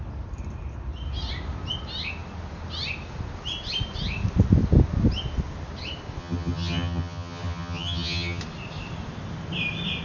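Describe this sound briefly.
Small birds chirping and calling over and over.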